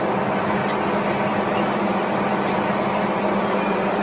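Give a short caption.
Steady, loud drone of an electric locomotive standing at the platform during coupling.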